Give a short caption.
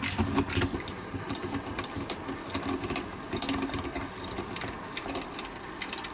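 Light clicks and taps of a small die-cast metal toy part and a hand pin vise being handled and set down on a cutting mat.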